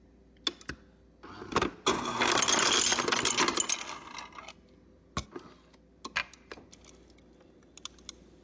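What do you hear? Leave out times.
Drinking glass clinking as it is handled.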